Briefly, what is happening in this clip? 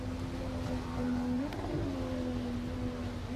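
Outboard motor with a water-jet unit driving an inflatable PVC boat through rapids, over the rush of white water. Its engine holds a steady note that rises and falls a couple of times.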